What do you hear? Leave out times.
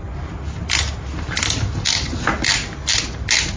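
Ratcheting dial on a Fenix HM65R-DT headlamp strap, turned by hand. It gives one sharp click.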